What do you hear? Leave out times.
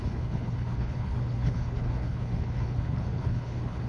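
Steady low hum inside a Tokaido Shinkansen carriage.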